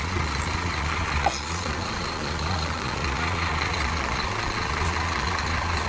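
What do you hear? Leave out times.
Diesel engine of a Scania K310IB coach idling with a steady low rumble.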